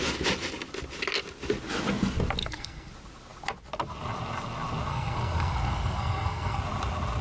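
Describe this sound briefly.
Plastic model-kit parts on their sprues clattering and sliding inside a cardboard box as it is tipped on its side.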